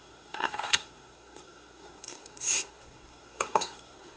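Hands handling an outdoor LTE unit's opened housing: scattered rubbing, scraping and clicking of plastic and metal parts. The loudest sound is a scrape between about two and a half and three seconds in, and a short sharp click follows.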